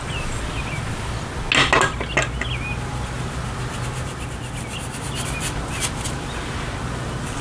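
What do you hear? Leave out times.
Near-quiet room with faint bird chirps in the background.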